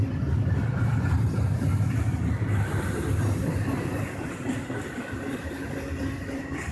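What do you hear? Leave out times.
Double-stack intermodal container train rolling past at close range, its steel wheels running loud and steady on the rails.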